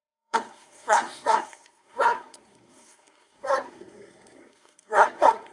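Siberian huskies barking during rough play: about six short pitched barks, starting after a brief silence, two of them in quick pairs.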